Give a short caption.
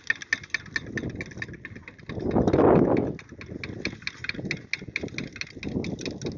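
Horse-drawn manure spreader rattling and clattering as its beaters fling heavy wet manure, a dense stream of rapid ticking.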